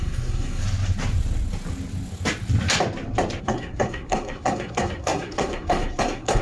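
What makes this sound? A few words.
bicycle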